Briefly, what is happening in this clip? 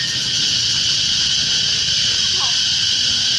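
Dense forest insect chorus.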